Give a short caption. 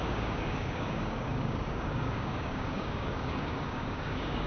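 City street traffic.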